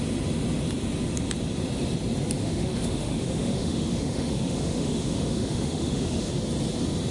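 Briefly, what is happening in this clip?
Steady low rumble of an airliner's jet engines and rushing air, heard inside the passenger cabin during the climb after take-off.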